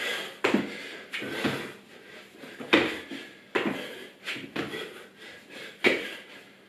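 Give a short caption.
Burpees on a tiled floor.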